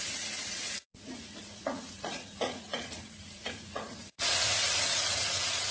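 Onions frying for a tadka in hot oil in a kadhai, with a steady sizzle. In the middle a metal spatula scrapes and knocks against the pan several times, and the sizzle is louder near the end. The sound breaks off abruptly twice for a moment.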